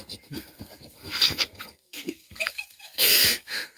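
A man's breathy, stifled laughter in short irregular bursts, the loudest a wheezy exhale about three seconds in.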